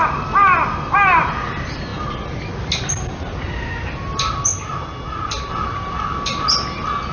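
A crow cawing, four caws in quick succession that stop about one and a half seconds in, then a few short, sharp high chirps, the loudest about three seconds in.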